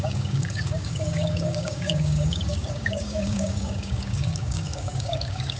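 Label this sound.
water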